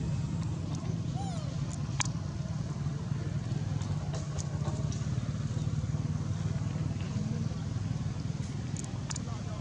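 A steady low drone, like an engine running nearby, that holds level throughout. Faint high clicks and a brief chirp sound over it.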